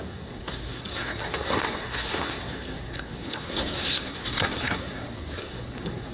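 A quiet pause with faint shuffling and rustling, broken by a few short sharp clicks or knocks, the loudest about one and a half and four seconds in.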